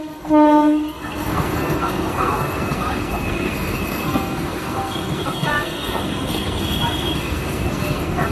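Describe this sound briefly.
Vande Bharat Express (Train 18) electric train sounding its horn.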